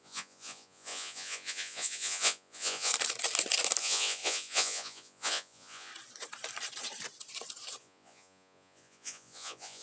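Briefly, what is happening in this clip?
Clear plastic packaging crinkling and tearing as hands open packs of sticker sheets, in dense crackly bursts.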